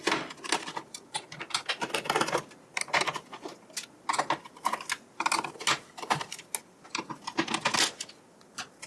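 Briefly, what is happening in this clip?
Screwdriver backing out the screws that hold a desktop PC's motherboard to its steel case: irregular runs of small sharp clicks and metal ticks as the screws turn and are picked out.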